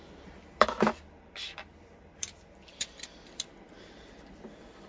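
Metal hand tools clicking and clinking as they are handled: a loud cluster of clicks about a second in, then a few lighter single clicks. The tools are a pop rivet gun with its nosepiece, pliers, and a lazy-tong rivet gun with a scissor linkage.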